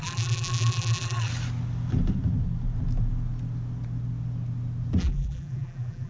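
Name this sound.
electric screwdriver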